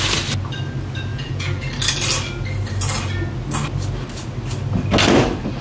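Plastic chip bag crinkling as a hand reaches into it, then a few shorter rustles. Near the end comes one sharp, much louder knock.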